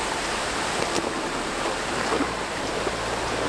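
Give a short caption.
Steady rush of a small waterfall and creek, with a Jeep Wrangler's engine running low underneath as it crawls through the rocky crossing, and a few small knocks from the rocks.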